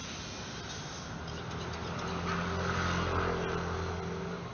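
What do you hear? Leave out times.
Busy street traffic.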